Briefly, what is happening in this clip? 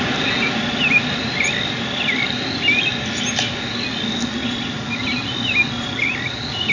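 Outdoor field ambience.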